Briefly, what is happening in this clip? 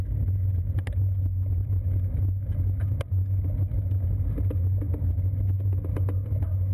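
Riding noise of a bicycle on a concrete sidewalk, picked up by a GoPro on the seat post: a steady, loud low rumble of the rolling bike, with irregular knocks and rattles as it crosses the joints between the concrete slabs.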